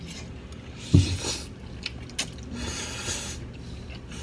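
Spaghetti carbonara being slurped and eaten: two airy slurps of noodles, the first about a second in starting with a low bump, the second through the middle, with a few light clicks of forks on plates.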